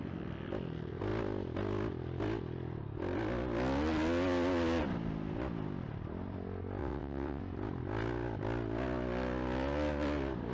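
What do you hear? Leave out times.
YCF pit bike's single-cylinder four-stroke engine revving hard on the ride, its pitch climbing and dropping again and again through shifts and corners. It is heard from the rider's own helmet camera, under a heavy rushing noise.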